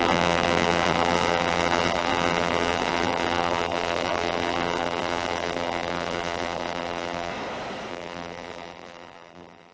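Freight train's container flat wagons rolling past on the rails: a loud, steady rolling noise with a thin, high, steady whine from the wheels. It fades away over the last few seconds as the end of the train passes.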